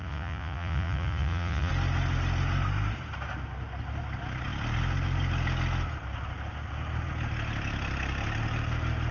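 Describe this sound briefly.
Diesel engine of a loaded dump truck working as it crawls over rough, ploughed field ground, revving up and easing off several times.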